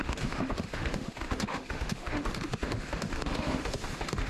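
Mountain bike rattling and clattering down a rough trail at speed: a dense run of irregular knocks and clicks from the bike over rocks and roots, over a steady low rumble of wind on the microphone.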